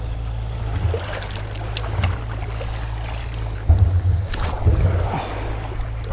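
Shallow sea water sloshing and splashing, over a steady low rumble, with a few sharp clicks.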